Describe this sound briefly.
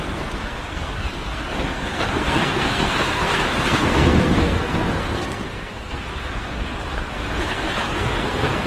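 Black Sea waves washing in and breaking against shoreline rocks.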